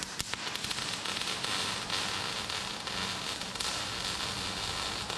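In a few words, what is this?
welder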